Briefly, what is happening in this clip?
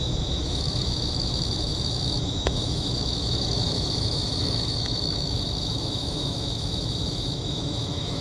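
Steady chorus of night insects, a continuous high chirring, over a faint low rumble, with a couple of faint clicks.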